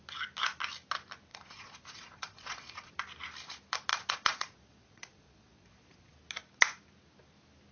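Scissor tips scraping and crumbling pressed eyeshadow out of its compact in quick strokes for about four and a half seconds, followed by a few sharp clicks, the loudest about seven seconds in.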